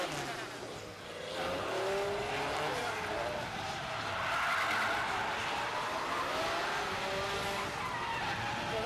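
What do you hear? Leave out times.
Drift car's engine revving up and down over and over, with tyres squealing and skidding as the car slides through the corners.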